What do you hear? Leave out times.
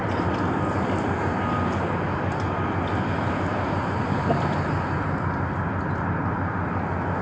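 Steady outdoor background noise, an even low rumble with no single clear source, with a few faint clicks now and then.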